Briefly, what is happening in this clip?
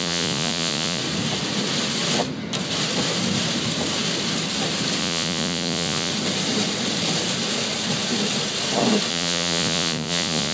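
Heavy wind-driven rain pelting the windows and body of a moving car, mixed with wind and tyre noise on the wet highway: a steady, dense rush of noise.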